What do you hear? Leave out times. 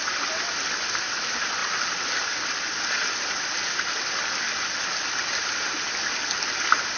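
Shallow water flowing and splashing down a concrete water feature, heard close to the surface as a steady, even rush.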